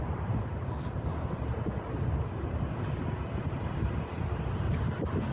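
Steady low wind rumble on the microphone, with a CN freight train approaching faintly in the distance beneath it. One short knock about five seconds in.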